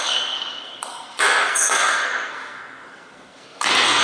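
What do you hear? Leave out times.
Table tennis rallies: the ball clicks off paddles and table in quick runs of hits, in about seven bursts separated by short pauses between points.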